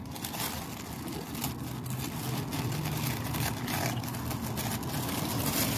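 White tissue paper rustling and crinkling as hands break its sticker seal and fold it back, in irregular crackles that get a little louder near the end.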